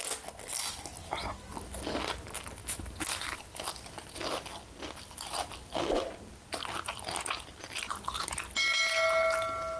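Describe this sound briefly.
Close-miked eating: loud crunching bites of kerupuk crackers and chewing of rice and chicken, coming in bursts.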